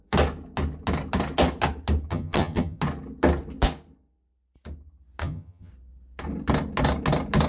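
Rapid hammer blows, about five a second, on a flexible TPU 3D-printed RC car A-arm clamped in a steel bench vise: a burst of about four seconds, a short pause, then a second burst near the end whose blows ring with a high metallic note. The flexible part takes the blows without breaking.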